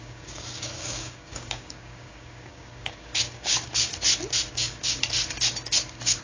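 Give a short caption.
Pump-mist bottle of NYX Matte Finish setting spray being sprayed onto the face.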